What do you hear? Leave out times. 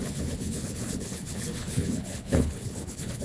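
Sponge rubbed back and forth over cardstock to blend ink, a steady soft scratchy rubbing.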